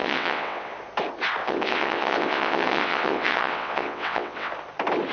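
Rifle gunfire: an irregular series of shots, some in quick succession, each trailing off in a noisy echo.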